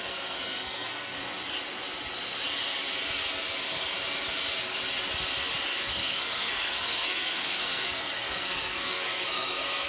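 Robot vacuum running across a hardwood floor: a steady motor whine with brush whirr, growing a little louder about two and a half seconds in.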